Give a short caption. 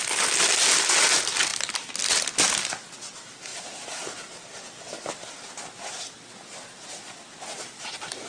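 Rustling and rubbing of hands and a neoprene knee sleeve as the sleeve is pulled up the leg over the knee.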